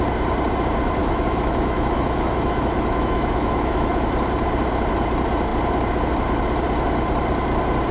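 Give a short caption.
Mercedes-Benz MBE4000 inline-six diesel engine running at a steady speed, with no revving.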